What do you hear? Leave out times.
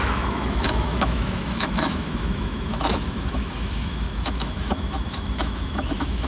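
Bench chisel paring the floor of a dovetail housing in mahogany by hand.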